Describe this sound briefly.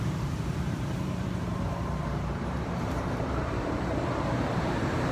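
Steady low rumble of a motor vehicle engine.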